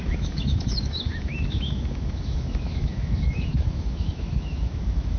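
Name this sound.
bird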